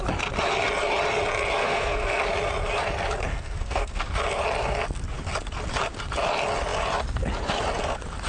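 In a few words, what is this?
ice scraping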